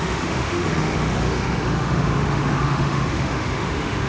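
Steady road traffic noise: vehicle engines running and passing close by.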